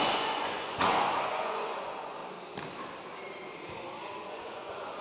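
Cycle-ball ball impacts: two loud sharp bangs about a second apart, then a smaller knock about two and a half seconds in, each echoing in a large hall.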